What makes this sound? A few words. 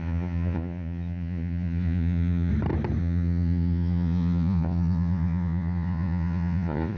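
fireworks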